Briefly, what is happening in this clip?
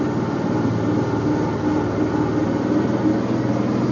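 Honda Deauville's V-twin engine running as the motorcycle is ridden, its pitch rising and falling with the throttle.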